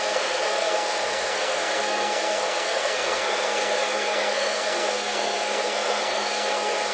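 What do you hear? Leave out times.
Hair dryer running steadily.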